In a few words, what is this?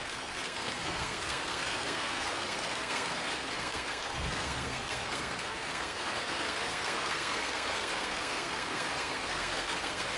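thunderstorm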